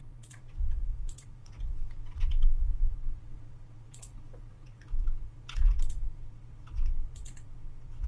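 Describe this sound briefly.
Computer keyboard keys and mouse buttons clicking in irregular short runs, some strokes with a dull thump, over a steady low hum.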